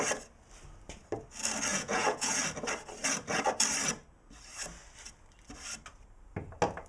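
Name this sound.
hand plane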